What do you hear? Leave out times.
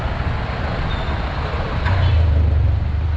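Jeepney engine running through city traffic with road noise.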